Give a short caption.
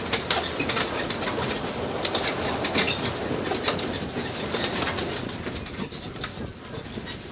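Ride noise aboard a rubber-tyred mini road train: the tractor unit's engine and the tyres running steadily, with the open carriages rattling and clicking.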